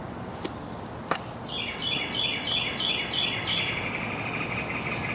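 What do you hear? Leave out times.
Insects buzzing steadily at a high pitch.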